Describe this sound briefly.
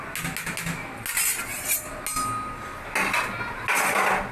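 Metal spoon scraping and tapping a stainless steel bowl, and the bowl clinking on a steel plate, as chopped chillies are scraped out. Irregular clinks and scrapes.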